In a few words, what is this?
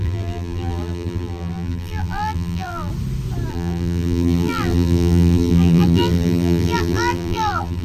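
car interior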